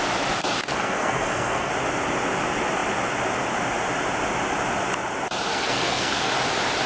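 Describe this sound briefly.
Cockermouth River water rushing steadily through a granite gorge.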